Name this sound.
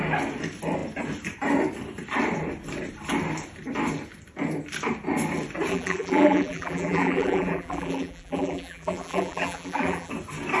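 puppy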